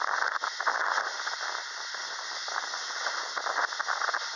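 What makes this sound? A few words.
wind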